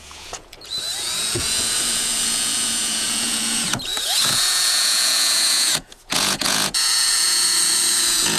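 DeWalt cordless drill spinning up with a rising whine, then boring into steel angle-iron coping in several long runs with short stops between them.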